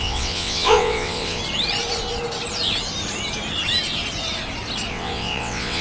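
Many high, overlapping bird chirps and calls with no let-up, and one louder, lower call with a quick upward hook about a second in, over a low background rumble.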